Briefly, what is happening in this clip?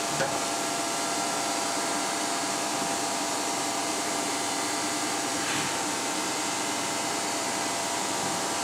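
Matsuura RA1 CNC vertical machining center running: a steady mechanical whine of several held tones over a hiss.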